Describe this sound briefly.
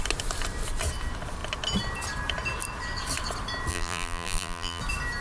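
Wind chimes ringing at several pitches, with wind rumbling on the microphone and scattered small metallic clicks.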